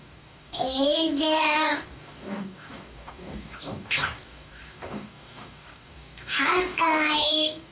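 A toddler's voice in two long sung stretches, about a second in and again near the end, with faint splashing of bathwater between them.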